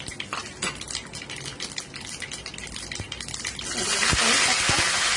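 Mustard seeds and dried red chillies crackling in hot oil in an aluminium pan as a metal ladle stirs them. About three seconds in, curry leaves are dropped into the oil and it breaks into a loud, steady sizzle.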